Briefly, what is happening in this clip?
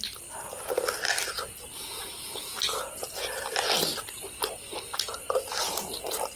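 Close-up biting and chewing as meat is gnawed off a beef bone, with many sharp, irregular clicks and crunches from the mouth and bone.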